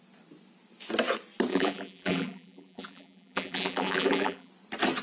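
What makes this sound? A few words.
plastic cap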